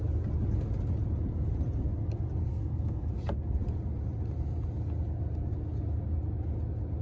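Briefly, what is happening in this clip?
Cabin noise aboard a New Flyer Xcelsior XDE60 diesel-electric hybrid articulated bus driving along: a low drivetrain hum over road rumble.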